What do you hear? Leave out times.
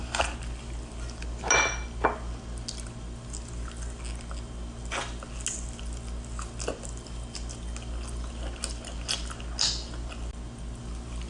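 A person chewing and eating chicken and fresh herbs, with scattered sharp clicks and taps of food being handled against a plate.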